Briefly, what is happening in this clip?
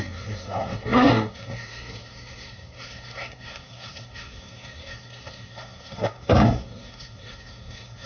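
Scattered wet handling noises of raw pig chitterlings being lifted and pulled in plastic-gloved hands.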